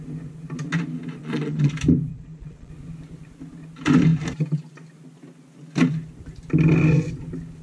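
Spiny lobsters being hauled out of a boat's water-filled livewell: several short bursts of splashing and scraping over a steady low hum.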